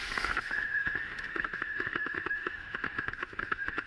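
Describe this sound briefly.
Bicycle rolling fast over bumpy grass: a dense clatter of rattles and clicks, with low wind rumble on the microphone.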